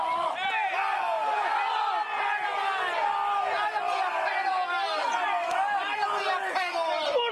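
A football crowd's many voices shouting together, loud and without a break.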